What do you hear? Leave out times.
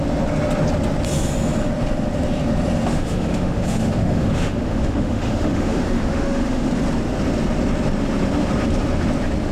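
Mercedes-Benz OF 1623 bus's front-mounted diesel engine running steadily under way, a continuous drone that shifts a little in pitch with the road, heard from inside the cabin next to the engine. Tyre and road noise run underneath.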